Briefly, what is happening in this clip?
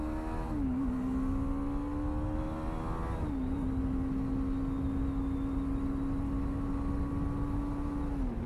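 BMW G 310 R's 313 cc single-cylinder engine with its stock exhaust, heard from the saddle while accelerating.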